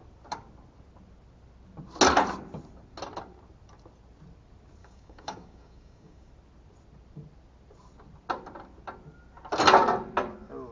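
Metallic clanks and rattles from hand-cranking the pony motor on a 1936 Caterpillar RD6 dozer: a few separate knocks, with the loudest about two seconds in and again near the end. The small gas motor does not catch and no engine runs.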